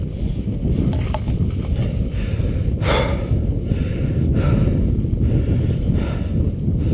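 Wind rumbling on an action camera's microphone. Three short breathy rushes of sound come about a second and a half apart, starting about three seconds in.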